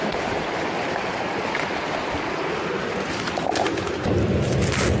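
Steady rushing of a nearby river with a few faint clicks; about four seconds in, a low rumble comes in under it.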